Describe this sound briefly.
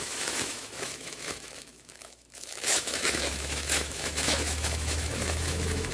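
Clear plastic bag crinkling and crackling as a t-shirt is pulled out of it by hand.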